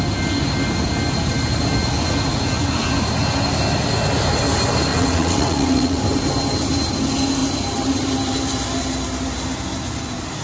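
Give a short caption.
Diesel-hauled freight trains: a Union Pacific freight passes close by, locomotive engine rumble and rolling cars on the rails.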